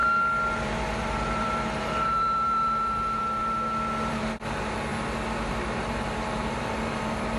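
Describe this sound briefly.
Steady drone of fireboat engines and fire pumps running, across several short cuts between shots.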